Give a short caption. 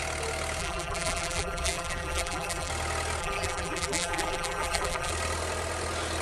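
Caterpillar D4C crawler bulldozer's diesel engine running steadily as it pushes earth, growing gradually louder as the machine approaches.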